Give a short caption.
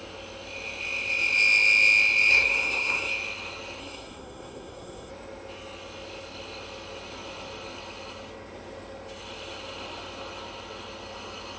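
Wood lathe running with a steady hum while a turning tool cuts a thin spinning mahogany finial; the scraping of the cut comes and goes as the tool touches and lifts.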